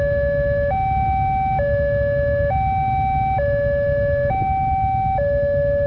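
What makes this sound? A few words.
crossing alarm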